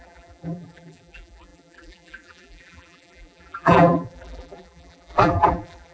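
A soft knock, then about four seconds in a short splash of water poured from an electric kettle into a bowl, and about a second and a half later a sharp clunk as the kettle is set back down on its base.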